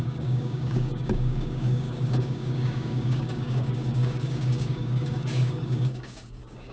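Printer running with a steady low hum and a click about a second in, then stopping about six seconds in.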